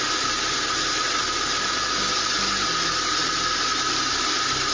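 Electric mixer grinder running steadily, puréeing boiled tomatoes and carrots in its small steel jar, a constant motor whine over loud even noise.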